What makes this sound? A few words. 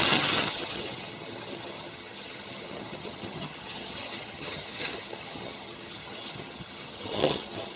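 plastic bag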